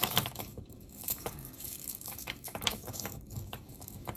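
Irregular light clicks and clinks of jewelry pieces being handled.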